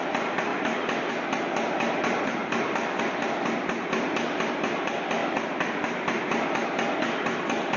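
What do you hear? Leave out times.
Anyang 55 lb self-contained air power hammer running continuously, its flat dies striking a red-hot 1.5-inch square steel bar in a fast, steady run of blows as the bar is drawn out to a taper.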